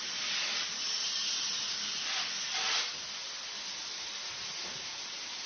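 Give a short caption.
Water spray from a pressure-washer hose blasting the evaporator coil of a wall-mounted split air conditioner indoor unit: a steady hiss.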